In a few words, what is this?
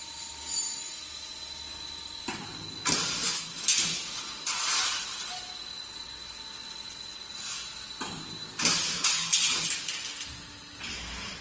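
roll forming machine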